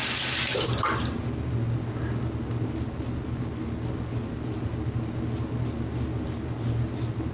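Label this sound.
safety razor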